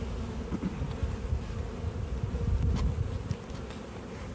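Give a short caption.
Honeybees buzzing around an open hive, a steady hum.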